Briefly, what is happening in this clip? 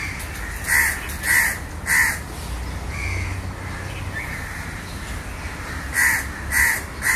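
Crows cawing off and on, in short runs of one to four caws, over a steady low background rumble.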